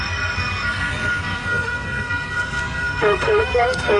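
VIA Rail passenger cars rolling past over a level crossing: a steady low rumble and clatter of wheels on the rails, with a steady whine above it. A voice starts speaking near the end.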